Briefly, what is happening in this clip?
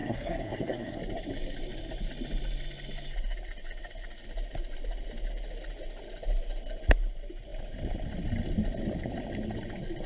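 Scuba diver breathing through a regulator underwater, recorded through the camera housing.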